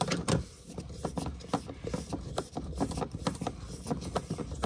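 Irregular clicks, taps and knocks of a hand tool and plastic interior trim being worked loose in a pickup cab, over a low rumble.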